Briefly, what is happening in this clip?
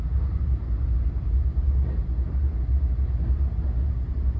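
Interior of an NJ Transit MultiLevel commuter coach at speed: a steady low rumble of wheels and running gear on the rails.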